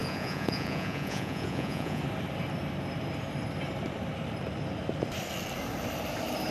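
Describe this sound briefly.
Diesel dump truck engine running as the loaded truck drives slowly.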